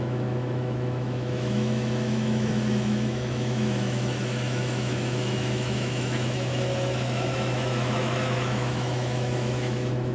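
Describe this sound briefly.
Handheld power drill boring a pilot hole into three-quarter-inch melamine board.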